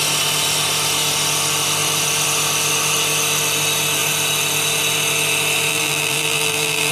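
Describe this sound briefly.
STL1530-A auto-feeding CNC wood lathe running steadily, its spindle turning a wooden blank while the cutter shaves it: an even machine hum with a strong high hiss of cutting.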